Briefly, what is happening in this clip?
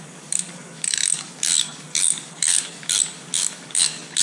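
Hand socket ratchet on a long extension bar clicking as it is worked in short strokes.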